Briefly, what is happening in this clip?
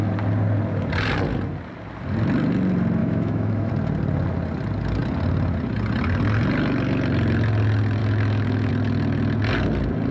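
Straight-piped 3.8-litre V6 of a Camaro, with no muffler and no catalytic converter, idling with a steady low drone.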